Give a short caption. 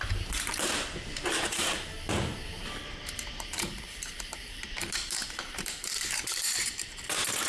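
Steel clutch plates and friction discs clinking and clattering as a 6L80 transmission clutch pack is taken apart by hand, with a pick scraping and clicking against the metal drum. It is a string of short metallic clicks and rattles.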